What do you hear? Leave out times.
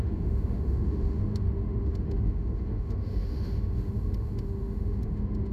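Boeing 737 MAX 8 taxiing, heard from inside the cabin: its CFM LEAP-1B turbofans at taxi power give a steady low rumble with a constant hum, and a few faint clicks sound over it.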